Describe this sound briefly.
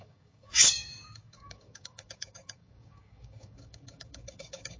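Metal palette knife working thick wet paint on a smooth palette: runs of small sticky clicks and ticks as the blade folds and spreads the paint.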